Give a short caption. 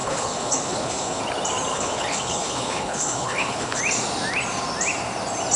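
Wild birds singing and calling, with short high chirps repeating throughout and several quick runs of falling notes, over a steady outdoor background hiss.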